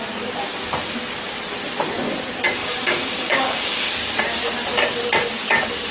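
Wooden spatula stirring and scraping a pointed gourd (potol) mash in a metal kadai while it fries with a steady sizzle. The stirring gets going about two and a half seconds in, with scattered scrapes and knocks against the pan.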